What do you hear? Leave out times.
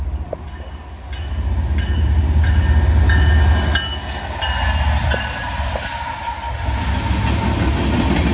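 A train passing at speed on the main line: heavy locomotive rumble as the head end goes by, with high tones that drop slightly in pitch.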